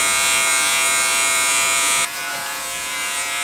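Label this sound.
electric trimmer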